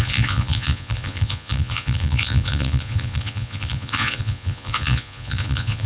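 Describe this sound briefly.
Typing on a custom-built mechanical keyboard.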